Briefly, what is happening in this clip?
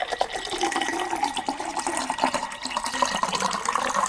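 Frothy blended pineapple lemonade pouring from a glass jug into a glass over ice, a loud steady splashing pour.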